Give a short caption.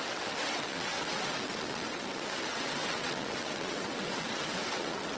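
Whitewater rapids of the Niagara River rushing over rocks: a loud, steady roar of churning water with small rises and falls.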